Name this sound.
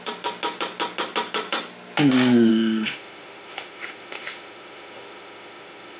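stirring rod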